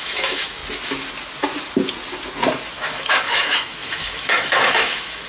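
A cardboard box being handled: lifted off a shelf, opened and rummaged through, with a run of irregular clicks and rustles. The loudest are two sharp knocks about four and a half seconds in.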